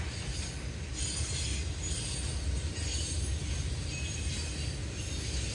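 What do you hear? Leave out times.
Freight train of tank cars and covered hoppers rolling past.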